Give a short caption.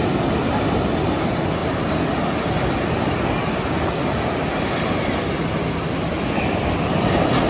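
Ocean surf breaking on a sandy shore.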